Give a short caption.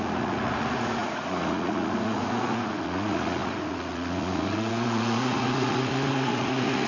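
Off-road 4x4 engines revving hard under load while driving through deep mud, the pitch rising and falling with the throttle.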